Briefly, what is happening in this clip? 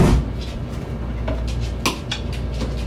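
Kitchen drawer opened and rummaged, utensils rattling.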